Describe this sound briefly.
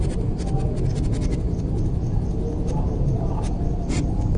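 Colored pencil scratching faintly on drawing paper in short, quick shading strokes that come in little clusters, over a steady low hum.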